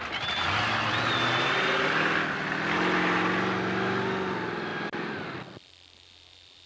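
Ford-bodied monster truck's engine running hard at high revs, its pitch climbing as the truck accelerates. The engine sound breaks off suddenly near the end.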